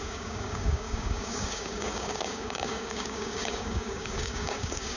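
Honeybees buzzing in a steady hum from an opened hive, with a frame covered in bees lifted out of the box. A couple of sharp clicks come about two and a half seconds in.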